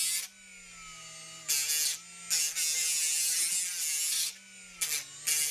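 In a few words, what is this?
die grinder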